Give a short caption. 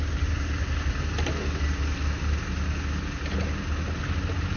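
Box truck engine idling with a steady low rumble.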